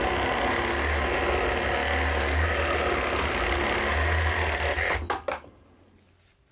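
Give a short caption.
Bosch GSA 10.8 V cordless reciprocating saw with a coarse wood blade running steadily at full speed as it cuts through a wooden board.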